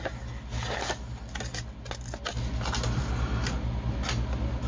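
A paper sticker sheet being handled and a sticker peeled off its backing paper: light paper rustling and crackling with scattered sharp ticks.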